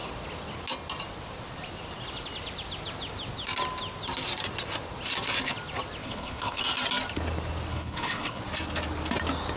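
Folding metal twig stove being unfolded and assembled by hand: scattered light metallic clicks and clinks as its hinged panels are opened and fitted together.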